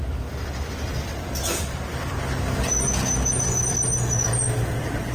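Heavy diesel truck engine running hard under load, its note growing stronger midway, with a thin high whine over the same stretch. There are short sharp hisses, typical of air brakes, about one and a half seconds in and near the end.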